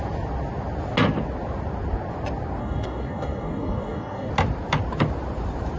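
A sharp knock about a second in, then three lighter clicks close together near the end, as a wooden cutting board and a knife are set down on a glass tabletop, over faint garden background.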